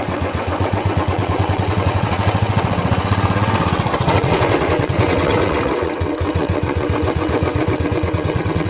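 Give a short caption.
Royal Enfield Bullet single-cylinder engine running, heard up close at its aftermarket 'Punjabi' silencer.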